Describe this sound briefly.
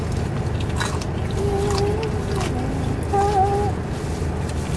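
Close-up chewing of a sandwich: wet mouth clicks and smacks scattered throughout.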